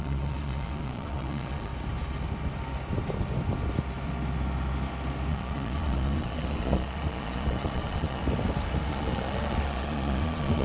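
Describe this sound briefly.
Komatsu CK30 compact track loader's diesel engine running steadily under load as it pushes a leveling grader through loose soil.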